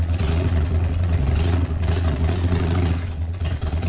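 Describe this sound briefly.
Carbureted 1994 Harley-Davidson Evolution V-twin running through its Samson exhaust, idling and being revved on the throttle.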